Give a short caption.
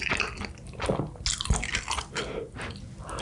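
Close-miked chewing and biting of food, with wet mouth clicks and light crunches throughout.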